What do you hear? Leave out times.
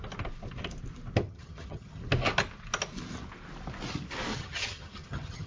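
Footsteps crunching and scuffing over a debris-strewn floor, with irregular sharp knocks and clicks.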